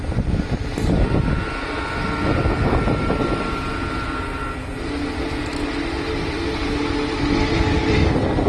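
Approaching Union Pacific Big Boy steam locomotive, not yet in sight: a steady heavy rumble, with a long chord from the train's whistle held from about halfway through.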